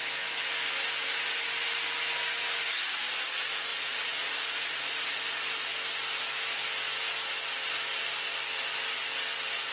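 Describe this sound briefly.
Angle grinder with a flap disc sanding rust off a car's steel body panel: a steady motor whine over the hiss of the abrasive on metal.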